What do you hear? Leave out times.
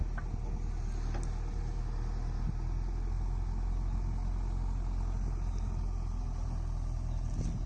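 JCB 3DX backhoe loader's diesel engine running steadily under load while the machine works in loose sand.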